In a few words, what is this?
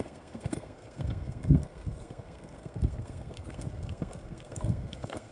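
horse hooves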